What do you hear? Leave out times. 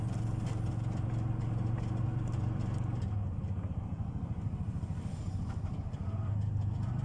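Bajaj motorcycle tricycle's engine running steadily as it drives along.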